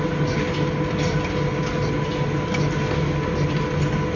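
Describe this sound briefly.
A 1904 lathe running, its four-jaw chuck spinning a cast block while the tool faces it: a steady mechanical drone with a constant whine and a patter of small clicks.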